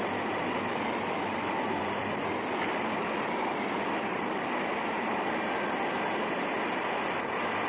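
Steam escaping under pressure from boiler pipes: a steady, unbroken hiss with a low hum beneath, as the boiler's pressure runs near the top of its gauge.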